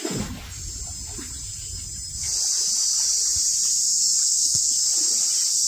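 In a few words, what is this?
insects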